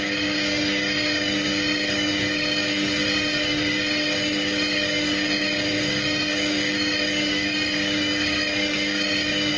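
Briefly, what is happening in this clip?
Front-loading washer-dryer running in its drying cycle: a steady whir of the motor and drying fan with a high whine that wavers slightly, and no knocks.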